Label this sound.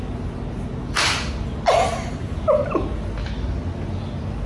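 hand clap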